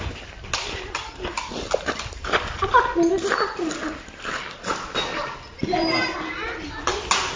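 Irregular sharp, hollow knocks of balls struck with a wooden bat and landing on the concrete court, several in a row, with children's voices calling in between.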